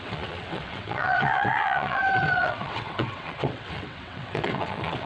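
A rooster crows once about a second in, a call of about a second and a half that ends on a held note. Around it come scattered short clicks and knocks of a plastic hose being worked into a plastic washing-machine tub.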